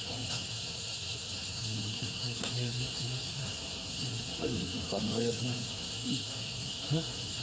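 Steady high-pitched chorus of insects buzzing, with faint voices now and then and a single sharp click a little before the middle.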